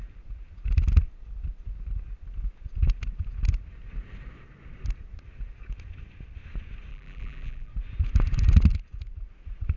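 Mountain bike descending a dirt woodland trail: a steady low rumble from wind on the microphone with rolling tyre noise, broken by sharp knocks and rattles as the bike hits bumps. The biggest cluster of knocks comes about eight seconds in, with others near one and three seconds in.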